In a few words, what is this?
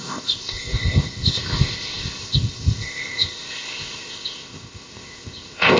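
net impact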